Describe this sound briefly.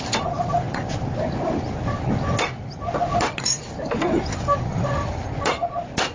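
Metal hand tools, including locking pliers, clinking and knocking against the steel-tube frame and the floor as parts are clamped in place: a string of irregular sharp taps and clicks.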